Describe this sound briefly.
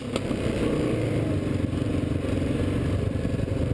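Quad bike engine running close to the microphone, its pitch rising and falling as the throttle opens and closes.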